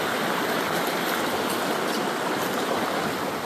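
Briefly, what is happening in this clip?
Small creek's water running over rocks: a steady rush, with a few faint clicks scattered through it.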